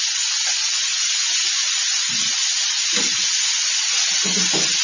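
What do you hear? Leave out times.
Chopped onions sizzling in hot oil in a kadai.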